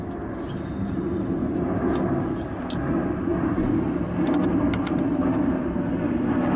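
A steady low rumble, with a few light metallic clicks of a Torx screwdriver bit being set into a small screw.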